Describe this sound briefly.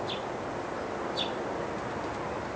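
Small birds calling.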